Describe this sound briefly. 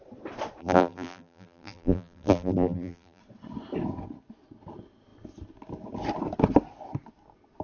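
Cardboard trading-card box being handled and opened.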